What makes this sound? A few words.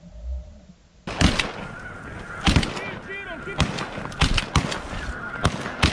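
snow goose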